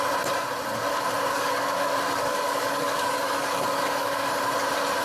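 Hot-air popcorn machine running: its fan blows with a steady hum and hiss, and a few faint clicks come from the popping corn.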